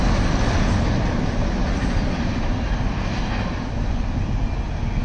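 The tail end of a double-stack intermodal container train rolling away along the track, a steady noise of car wheels on rail that slowly fades.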